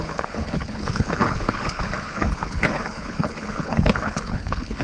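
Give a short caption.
Mountain bike rolling fast downhill over a dirt and stone singletrack: the tyres crunching over the ground, with frequent sharp knocks and rattles as the bike runs over rocks and roots, over a steady low rumble of wind on the microphone.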